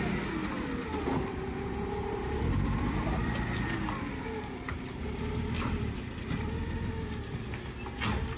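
BMW E46 coupe's engine running as the car pulls away at low speed, its revs rising and falling several times.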